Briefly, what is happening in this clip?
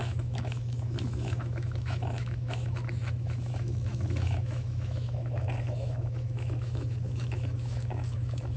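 Week-old French bulldog puppies nursing: quick wet suckling and smacking noises, with the odd small squeak or grunt, over a steady low hum.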